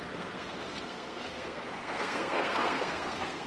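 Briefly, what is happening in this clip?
Steady rush of wind and sea wash.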